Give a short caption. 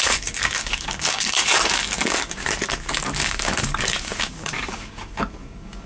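A foil trading-card pack being torn open and crinkled by hand.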